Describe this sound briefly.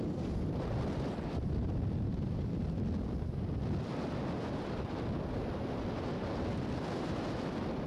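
Strong wind buffeting the microphone, with breaking surf underneath.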